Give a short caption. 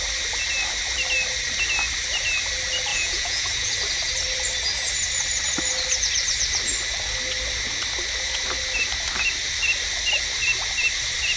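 Forest ambience.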